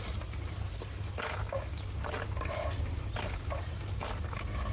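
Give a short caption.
Scattered light clicks and knocks over a low steady rumble.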